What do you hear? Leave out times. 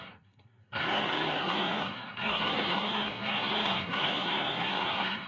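Small electric mini chopper whirring as it grinds spice paste of shallots, garlic, candlenut, ginger and turmeric with a little water. It runs in three pulses.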